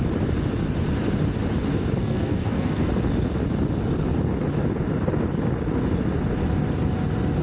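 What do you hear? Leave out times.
Motorcycle riding at a steady speed: continuous engine drone mixed with wind rush over the microphone.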